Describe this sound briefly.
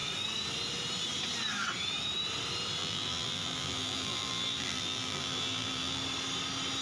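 Electric centrifugal juice extractor running with a steady high whine. Its pitch sags and recovers a few times as fruit is pressed down the feed tube and the motor slows under the load.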